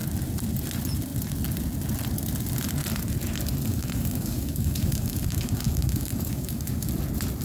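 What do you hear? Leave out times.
Dry grass and brush burning, crackling with many small snaps over a low steady rumble.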